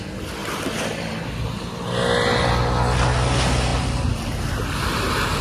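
Small waves washing up on a sandy beach, with wind rumbling on the microphone that grows louder about one and a half seconds in.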